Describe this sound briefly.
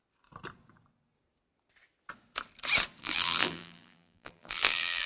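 Steel lug nuts clicking and scraping as they are threaded onto the wheel studs by hand.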